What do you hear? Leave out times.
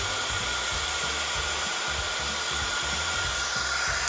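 Small craft heat gun (embossing gun) running steadily: its fan blows with a rush of air and a steady high whine.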